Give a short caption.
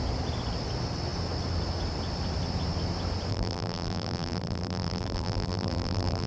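Insects trilling in a steady, unbroken, high-pitched chorus over a low, uneven rumble.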